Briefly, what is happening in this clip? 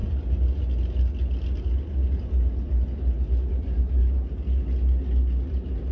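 Motorized TV lift raising a flat-screen television out of a sideboard cabinet, a faint motor whir under a steady, loud low rumble.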